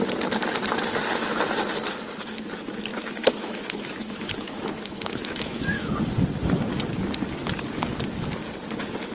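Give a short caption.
Steel hardtail mountain bike ridden over a rocky trail. The tyres crunch over stones, with frequent knocks and rattles from the bike, and wind buffets the handlebar camera's microphone.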